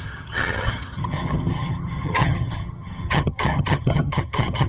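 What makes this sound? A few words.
airsoft rifle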